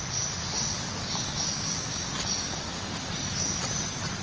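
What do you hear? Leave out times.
Outdoor wildlife ambience.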